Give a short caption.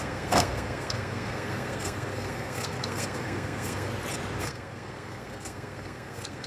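Large tailor's shears cutting through suit-trouser fabric, the blades giving a series of sharp clicks.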